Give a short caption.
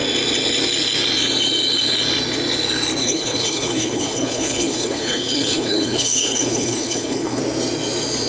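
Band saw with a fine 1/8-inch, 14-teeth-per-inch blade running with a steady motor hum.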